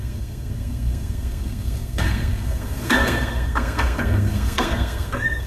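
Toilet paper roll being handled in its holder: a series of knocks, clicks and paper rustles starting about one and a half seconds in, over a steady low rumble.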